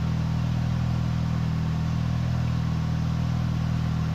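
A steady low hum with a few even low tones that does not change.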